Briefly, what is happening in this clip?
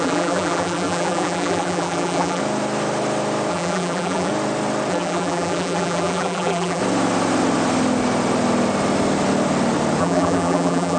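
Airboat's engine and big air propeller running steadily at speed, with a heavy rush of wind and air noise.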